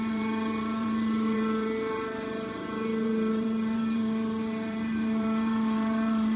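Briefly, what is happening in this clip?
Hydraulic power unit of a scrap metal baler running: electric motor and pump giving a steady hum with a whine at one fixed pitch.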